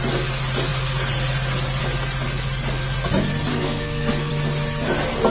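Sliced shallots, garlic, chilies and tomato sizzling in hot oil in a wok as they are stir-fried. A spatula clacks sharply on the wok at the start and knocks against it a few more times later.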